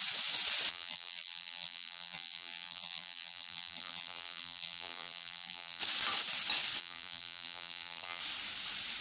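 Sliced onions and curry leaves sizzling in hot oil in a nonstick kadai while a steel slotted spatula stirs them, with a few sharp ticks of spatula and spattering oil. The steady hiss grows gradually quieter.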